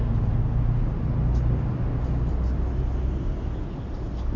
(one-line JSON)
{"title": "Lychakivs'kyi district, Lviv, Lviv Oblast, Ukraine - Vinnikivskiy Market", "date": "2015-04-04 09:15:00", "description": "Among vendors at the sidewalk in front of the market, selling home-grown and -made produce. Binaural recording.", "latitude": "49.84", "longitude": "24.05", "altitude": "312", "timezone": "Europe/Kiev"}